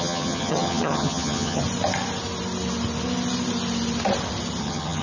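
Wooden spatula stir-frying spinach and chicken in coconut milk in a hot nonstick wok: a steady sizzle with a few knocks of the spatula against the pan.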